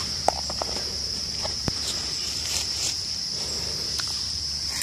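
A steady, high-pitched chorus of insects chirring in woodland, with a few light ticks and rustles of footsteps on leaf litter.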